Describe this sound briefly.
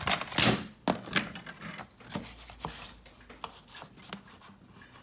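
Cardstock and a paper trimmer being handled as the card is slid into position for trimming: paper scraping and rustling with several sharp knocks.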